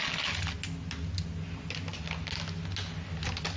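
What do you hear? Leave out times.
Plastic packet of dried bay leaves crinkling as it is handled and shaken out over a pot, the dry leaves rustling out of it.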